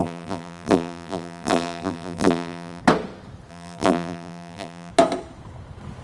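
Plastic retaining clips of a Tesla Model Y's wheel-arch trim popping out of the fender one after another as the trim is pulled off by hand: about ten sharp snaps, irregularly spaced, stopping a little before the end.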